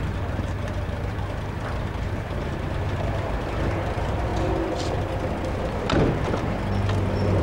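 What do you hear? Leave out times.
Large saloon car's engine running at the kerb, a steady low rumble.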